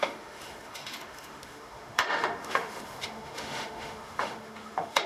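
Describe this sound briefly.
Metal clinks, knocks and scraping as the round steel coolant-tank cap on an M24 Chaffee's rear engine deck is closed and its wire clasp and chain are worked by hand. Sharp knocks with short ringing come at uneven intervals.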